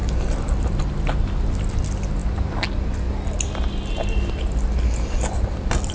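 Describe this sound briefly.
Close-miked eating sounds: fingers mixing rice with mustard fish curry on a steel plate and mouthfuls being chewed, many short clicks through the whole stretch over a steady low hum.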